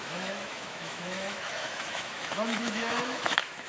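People calling out and talking in short, drawn-out phrases, with a sharp tap near the end.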